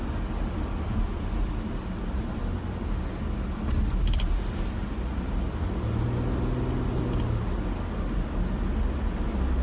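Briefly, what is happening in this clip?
Steady low rumble of road and engine noise inside a moving car's cabin.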